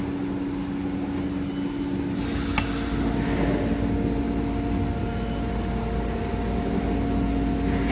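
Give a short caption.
Pull test of an ultrasonically welded wire splice on a hand-operated force-gauge test stand.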